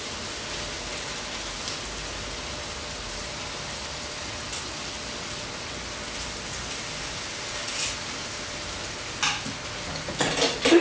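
Chicken pieces sizzling as they fry in spice paste and oil in a wok, a steady hiss with small clicks of a spatula stirring. Near the end comes a short cluster of louder knocks and scrapes.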